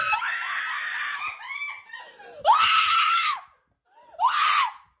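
Screaming in a high voice: one long scream, then two shorter ones about a second apart.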